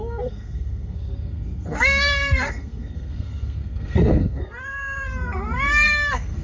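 Tabby cat meowing insistently: one long meow about two seconds in, then two more run together near the end, after the fading tail of an earlier meow at the start. A brief muffled bump about four seconds in.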